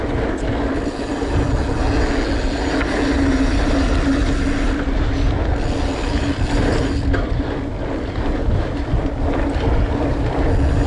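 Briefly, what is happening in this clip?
Norco Torrent Steel hardtail mountain bike rolling down a dirt trail: tyres on dirt, with rattle and a steady buzz that fits the rear hub freewheeling while coasting.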